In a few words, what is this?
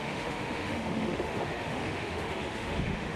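passenger train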